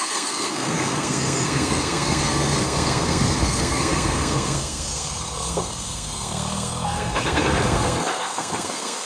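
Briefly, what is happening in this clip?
Steam shovel working: a steady hiss of steam over a rumble that comes and goes.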